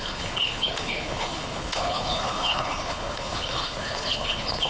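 Small birds chirping and calling in short repeated notes, with a wavering call just after a single sharp click about one and a half seconds in.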